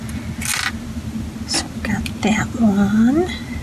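A few small clicks and clinks of buttons being picked up and set down, the sharpest about three-quarters of a second in. Near the end a short hummed "hmm" that rises in pitch.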